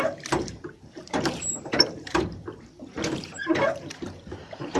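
Wooden oars rowing a small boat: the blades dip and splash through the water, with a quick run of knocks and creaks from the oars several times a second.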